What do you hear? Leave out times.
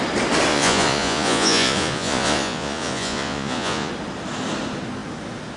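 R211 New York City subway train pulling out at speed.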